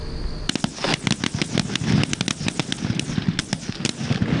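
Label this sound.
geese and shotguns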